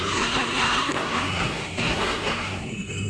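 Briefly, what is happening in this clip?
A small engine running steadily.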